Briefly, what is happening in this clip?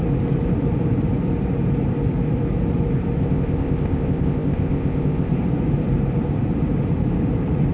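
Steady cabin noise of an Airbus A320-214 in flight, its CFM56 engines and the airflow heard from a window seat over the wing, with a faint steady hum running through it.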